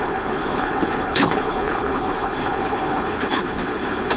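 Tableware clinking during hot-pot cooking: one sharp clink about a second in and a few faint clicks, over a steady hum.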